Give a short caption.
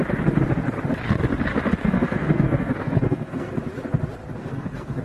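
Loud rushing, rumbling noise with no clear pitch.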